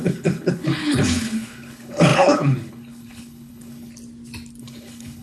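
A person coughs once, a short loud cough about two seconds in, after a moment of voices at the table. After it only a faint steady hum remains.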